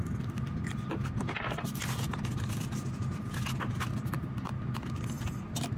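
Paper sheets and banknotes rustling and sliding on a tabletop as hands handle and gather them, with a few small taps and clicks. The loudest rustle comes about one and a half seconds in, over a steady low hum.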